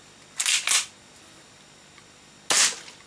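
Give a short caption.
KWA TT-33 gas blowback airsoft pistol firing: a long string of sharp cracks in several groups.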